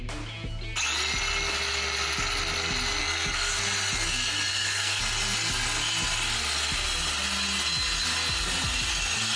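INGCO 20 V cordless circular saw starting up about a second in, its motor whine rising briefly, then running at a steady pitch while cutting through a block of wood. It stops shortly before the end.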